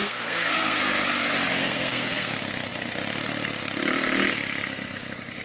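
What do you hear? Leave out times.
Honda 400EX sport quad's single-cylinder four-stroke engine being ridden hard, revving up and easing off again and again, its pitch sweeping up and down, with quieter stretches as it runs farther off.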